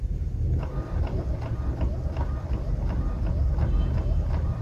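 Epson L110 inkjet printer printing a page: the print head carriage shuttles across with a steady mechanical rumble and regular ticking, about three ticks a second, as the paper feeds through.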